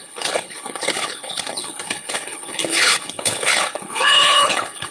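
A hungry domestic cat gives one drawn-out meow about four seconds in, begging for food. Faint scrapes and a sharp knock come from a metal ladle stirring a cooking pot.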